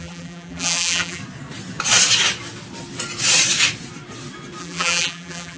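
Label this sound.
hand tool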